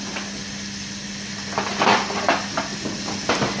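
Kitchen cookware being handled: a few sharp knocks and clicks in the second half, the loudest about two seconds in, over a steady low hum.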